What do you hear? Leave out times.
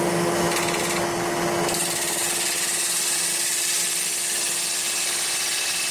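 Walnut being turned on a wood lathe: a turning chisel cutting the spinning wood makes a continuous high hiss over the lathe motor's steady hum.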